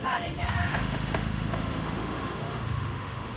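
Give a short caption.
A motorcycle engine running close by in a narrow market lane.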